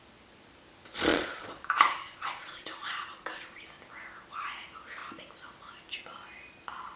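A young woman speaking quietly, close to a whisper, in short breathy phrases that start about half a second in.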